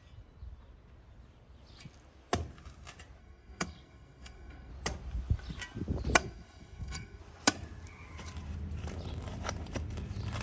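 A series of sharp chopping knocks, five loud strikes about a second and a quarter apart, with lighter clatter between them.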